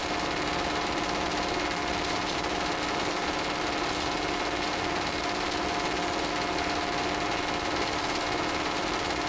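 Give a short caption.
8mm film projector running: a steady, loud mechanical whir with a constant hum, the film transport and motor going without a break.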